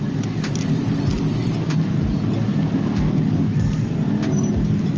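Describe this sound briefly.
Steady low rumble, like a running vehicle engine, with faint scattered clicks of a pry tool against a cracked phone's frame.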